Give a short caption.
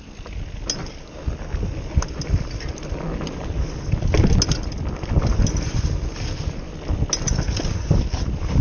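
Mountain bike riding a dirt singletrack trail: wind buffets the microphone and the tyres rumble over the dirt, with scattered sharp clicks and rattles from the bike over bumps.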